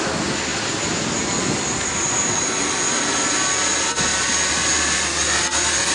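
DJI Mavic Pro quadcopter's propellers buzzing with a steady high whine as it comes down and hovers low over the ground to land.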